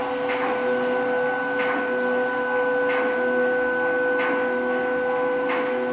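Sound from a turntable art installation played through its speakers: two steady held tones over a dense drone, with a soft click repeating about every second and a third.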